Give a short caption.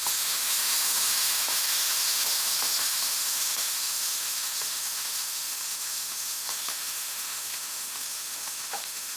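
Marinated chicken pieces frying in hot oil in a wok.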